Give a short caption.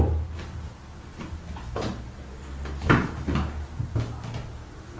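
A string of light knocks and thumps as kittens climb and jump onto a cloth-covered box.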